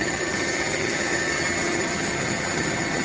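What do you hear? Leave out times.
CNC lathe running while turning a metal workpiece, a steady mechanical noise.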